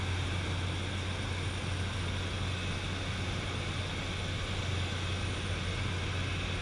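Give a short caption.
De Havilland DHC-3 Otter turboprop's engine and propeller droning steadily in flight, heard inside the cabin: a strong low hum under an even rushing hiss.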